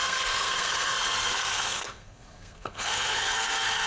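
Cordless drill running steadily as a small bit bores into the solid 3D-printed plastic body of a charging adapter. The motor stops about two seconds in, a click follows, and it starts again about a second later.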